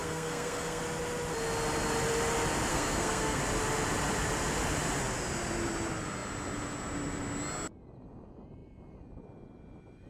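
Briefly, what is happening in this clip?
RC DC-3/C-47 model plane's twin motors and propellers whining steadily up close, over loud wind rush, the pitch rising briefly and shifting as the throttle changes. Hard cuts switch a few times to the same plane heard fainter from a distance.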